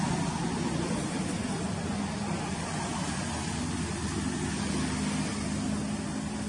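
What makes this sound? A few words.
vehicle engine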